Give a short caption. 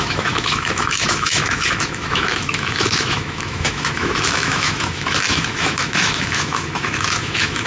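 Pembroke Welsh corgi biting and chewing a raw head of cabbage: crisp crunching and tearing of the leaves in irregular bursts, with a few louder spells of crunching.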